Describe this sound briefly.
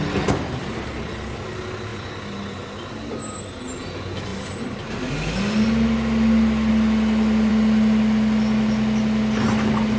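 Diesel engine of a CCC-cab Wittke manual side loader garbage truck.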